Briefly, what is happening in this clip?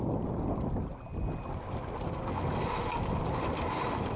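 Wind buffeting the microphone over the rush of water along a sailing yacht's hull as she sails upwind.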